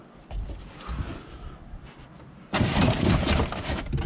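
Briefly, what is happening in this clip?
Irregular knocks, bangs and clatter, with stretches of rustling and scraping between them.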